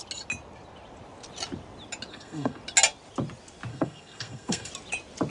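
Scattered short clinks and knocks of goblets and tableware at a banquet table, coming irregularly with a few louder ones near the middle.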